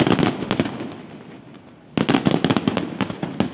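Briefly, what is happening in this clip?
Aerial firework shells going off in salvos.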